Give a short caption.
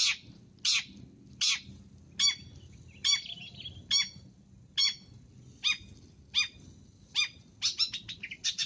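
Long-tailed shrike calling.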